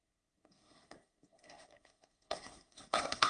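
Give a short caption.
Packaging being handled.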